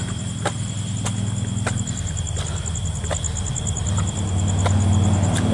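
Night insects calling, a steady high buzz with a pulsing trill, over footsteps on concrete steps at a steady walking pace, about one step every half-second. A vehicle's low engine hum grows louder near the end.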